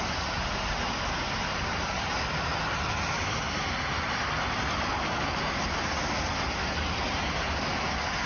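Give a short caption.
Steady noise of freeway traffic, with tyres on wet pavement and engines of slow, dense traffic blending into one continuous sound that swells a little now and then.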